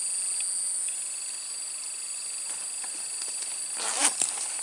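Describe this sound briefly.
Insects trilling steadily at several high pitches.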